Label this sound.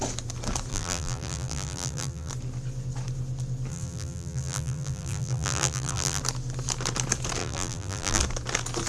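chip bag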